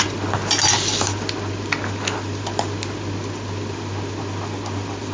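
Small clicks and rustles of a plastic liquid glue bottle being picked up and uncapped and of paper being handled on a craft mat, thickest in the first second or so, then a few faint ticks. A steady low hum runs underneath.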